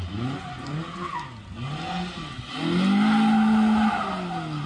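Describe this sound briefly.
Vauxhall Nova hatchback's engine revving up and down again and again as it is thrown around a tight coned course, with tyres squealing at times.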